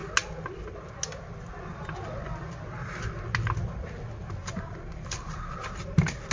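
Thin pry tool working under the edge of a phone's glued back glass, separating it from the frame: scattered small clicks, taps and scrapes, the sharpest about six seconds in.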